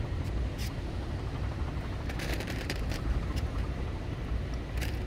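Seawater lapping at the shore over a steady low rumble, with short splashes about a second in, in a cluster around the middle, and near the end.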